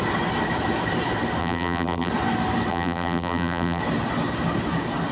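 GE U20C (GEU-20) diesel-electric locomotive's engine running loudly and steadily as it pulls a train out of the station at walking pace.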